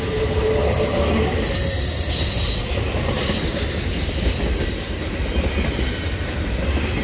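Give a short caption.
Double-stack intermodal freight train of container well cars rolling past close by: a steady heavy rumble of steel wheels on rail, with high-pitched wheel squeals coming and going.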